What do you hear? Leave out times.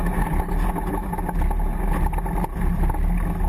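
Land Rover safari racer's V8 engine running hard under load, heard from inside the car, its revs rising and falling as the driver works the throttle.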